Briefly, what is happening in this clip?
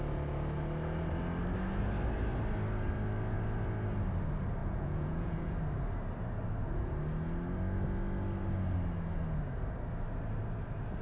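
Honda ADV160 scooter's single-cylinder engine running on the road, heard from a camera mounted on the scooter, over steady road and wind noise.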